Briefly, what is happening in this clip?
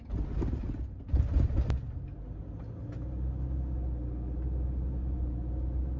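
Mercedes Sprinter van's diesel engine and road noise heard from inside the cab while driving, a steady low rumble.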